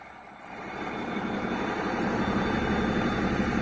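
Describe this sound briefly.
Cummins ISX15 15-litre inline-six diesel engine running at idle, a steady diesel rumble that swells louder and fades several times.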